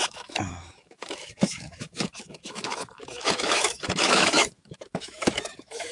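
Styrofoam packing box scraping and creaking against a toy RC excavator that is stuck tight in its moulded foam insert and being worked loose by hand, with irregular clicks and rustles.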